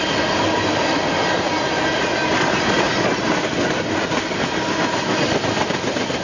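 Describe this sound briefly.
Long freight train of boxcars and tank cars rolling past at about 39 mph: a steady rumble and clatter of steel wheels over the rails, with thin high wheel squeal ringing over it.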